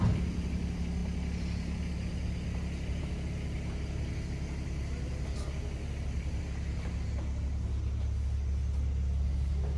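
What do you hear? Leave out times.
Steady low mechanical rumble, like a running engine or machinery.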